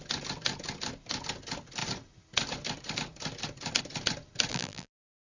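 Typewriter keys typing rapidly, a dense run of clicks with a short pause about halfway through, resuming with a louder strike. The typing stops abruptly a little over four and a half seconds in.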